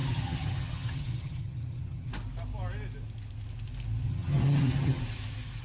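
Stuck SUV's engine revving in bursts as the driver tries to drive out of deep mud, its pitch climbing about four seconds in and again near the end, with a hiss of tyres spinning and churning the mud.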